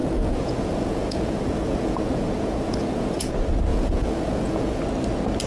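A few faint, sharp metal clicks as jewellery pliers grip and twist a small metal jump ring on a charm, three of them a couple of seconds apart, over a steady low hum.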